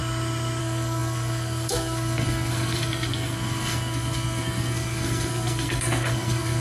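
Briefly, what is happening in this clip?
Electric drive of a mandrel bend tester running steadily as its arm swings round, bending a coated test panel over the mandrel. It makes a steady hum that grows slowly louder.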